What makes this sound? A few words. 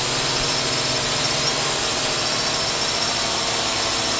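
drone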